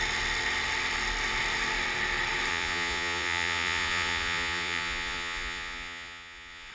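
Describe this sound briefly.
Pipistrel Virus SW 100's Rotax 912 engine running at full power on the takeoff roll, a steady loud drone.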